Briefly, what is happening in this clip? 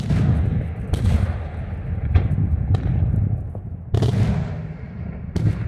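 Daytime aerial fireworks display: a rapid, nearly continuous barrage of shell bangs and reports over a steady low rumble.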